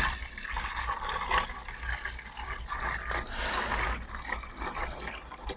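Water-based insecticide solution poured from a plastic tub into the narrow neck of a 2-litre plastic bottle, a quiet steady trickle of liquid into the bottle that thins near the end.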